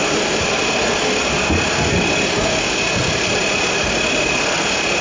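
Radio-controlled scale model trucks running slowly, a steady engine-like hum with a thin, steady high whine.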